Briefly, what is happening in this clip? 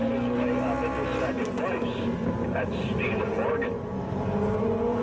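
A pack of dwarf race cars lapping a dirt oval. Several high-revving engines overlap, their pitch repeatedly rising and falling as the cars accelerate and back off.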